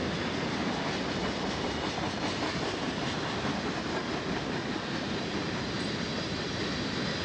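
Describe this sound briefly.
Mixed freight train of hoppers, tank cars and boxcars rolling past close by: steel wheels running on the rails, loud and steady.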